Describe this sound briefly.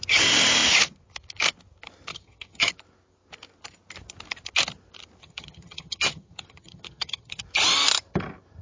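Cordless drill running in five short bursts.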